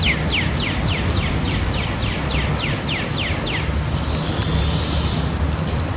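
A bird singing a fast run of high down-slurred notes, about four a second, that stops about four seconds in. Scattered faint clicks and a brief hiss come from the smouldering, ember-covered pine tree.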